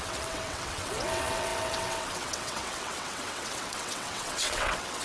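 Steady rain falling, an even hiss with faint held tones underneath. About four and a half seconds in there is one short, sharp crackle.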